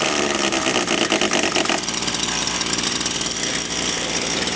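Stihl FS80 trimmer's small two-stroke engine running on a test run after a replacement carburetor was fitted, with the air filter housing off and the carburetor held on by two screws. Its revs shift, and the engine note changes abruptly about one and a half seconds in.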